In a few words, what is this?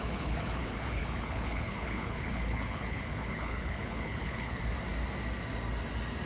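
traffic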